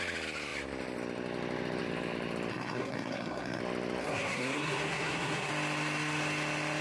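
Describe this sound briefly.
Gas string-trimmer engine driving a pole-saw chain attachment, revved up and down repeatedly between idle and high speed.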